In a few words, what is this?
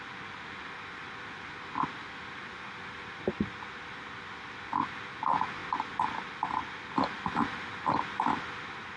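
computer clicks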